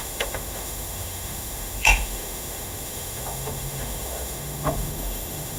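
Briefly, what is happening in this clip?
Socket wrench on an extension working bolts on a Kubota diesel tractor engine: scattered light metal clicks and knocks.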